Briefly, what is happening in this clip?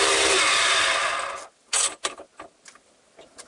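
Wood lathe running with a steady hum while a small turned spindle is sanded by hand.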